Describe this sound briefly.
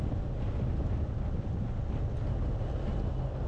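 Honda motorcycle riding at road speed: steady engine and road rumble under heavy wind noise on the microphone.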